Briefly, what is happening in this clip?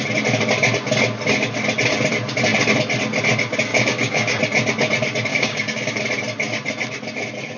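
A car engine idling steadily.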